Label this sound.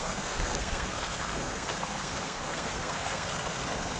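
stream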